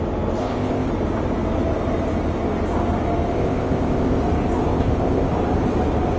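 Singapore MRT train running, heard inside the carriage: a steady low rumble and rail noise with a faint whine.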